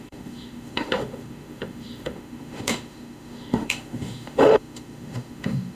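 Small metal reel parts and tools clicking and knocking on a tabletop as a baitcasting reel is taken apart: scattered single clicks, a sharp one about three seconds in, and the loudest, heavier knock near five seconds, over a faint low hum.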